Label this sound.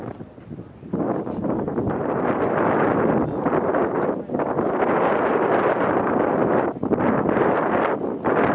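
wind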